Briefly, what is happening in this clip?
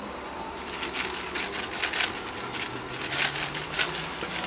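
Handling noise: scattered clicks and rustles.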